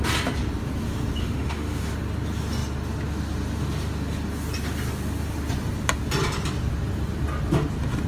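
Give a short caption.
Steady low hum of kitchen machinery, with a few light clicks and knocks.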